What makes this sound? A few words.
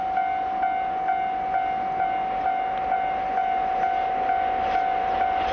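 level crossing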